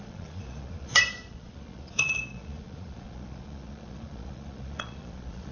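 Glass cups clinking: two sharp clinks about a second apart, each with a brief ringing tone, and a fainter clink near the end.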